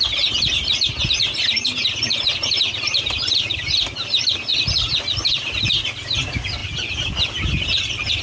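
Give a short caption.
A brood of young chicks peeping without pause, many high chirps overlapping.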